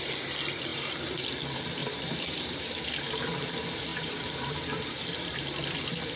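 Tap running steadily into a bathroom sink, water splashing in the basin as a makeup brush is rinsed and scrubbed under it.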